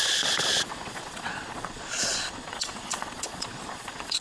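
A pot of mussels, clams and duck eggs cooking with a loud steady hiss of steam, cut off suddenly about a second in. After that a wood fire crackles quietly, with scattered sharp pops.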